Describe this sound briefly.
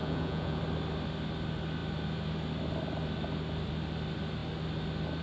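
Steady low mechanical hum with a faint constant high tone and an even hiss, unchanging throughout.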